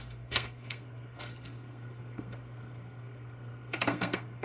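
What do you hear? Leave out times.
Clicks and clacks of a plastic paper trimmer and card stock being handled and moved on a tabletop.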